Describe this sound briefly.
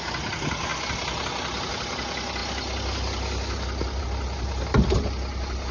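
Mercedes-Benz E350d's 3.0-litre V6 diesel idling steadily with a low rumble.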